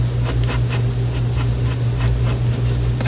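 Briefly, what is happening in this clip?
Pencil scratching faintly on paper in short, irregular strokes as a small oval is drawn.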